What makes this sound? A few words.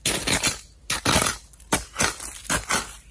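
digging tool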